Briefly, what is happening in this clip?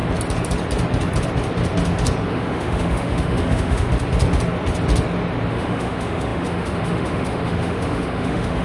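Hand-sanding the edges of painted wooden cutout pieces: a steady fine scratching of abrasive rubbing on wood.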